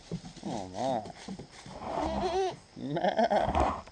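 Nanny goats bleating: three bleats with a wavering pitch, the last one the loudest.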